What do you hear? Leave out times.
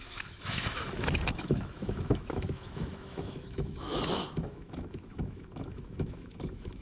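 Gear knocking and rubbing against a fishing kayak, with many sharp clicks and knocks over wind rumble on the microphone.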